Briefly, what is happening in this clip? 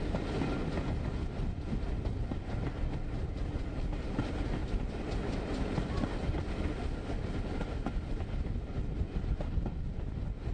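Passenger coaches of a steam-hauled heritage train running along the track, wheels rumbling and clattering over the rail joints.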